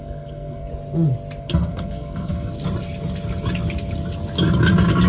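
Kitchen tap turned on about a second in, water running into a stainless steel sink as a knife is rinsed under it. The splashing grows louder in the last second, then the water cuts off.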